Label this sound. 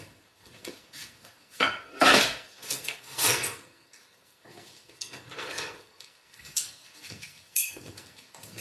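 dishes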